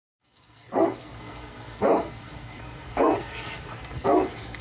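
A dog barking four times, about once a second, over a low steady hum.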